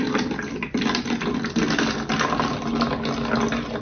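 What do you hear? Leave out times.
Water poured in a steady stream from a small steel cup into a plastic water bottle. The pour starts suddenly and fades a little before it stops.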